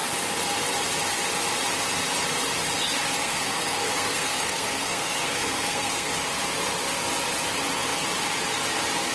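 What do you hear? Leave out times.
Band sawmill blade cutting lengthwise through a teak log, a steady rasping saw noise.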